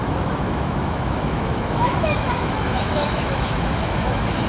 standing on a high exposure to the river Neris. city's drone